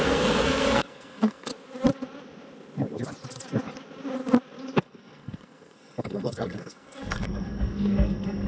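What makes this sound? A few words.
honey bee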